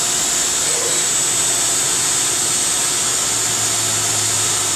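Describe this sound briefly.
Machining-centre spindle spinning a XEBEC ceramic-fibre deburring brush inside the bore of a cross-drilled cylindrical metal workpiece: a steady whine with high tones over a continuous whirring hiss, as the brush deburrs the cross-hole edges and polishes the bore.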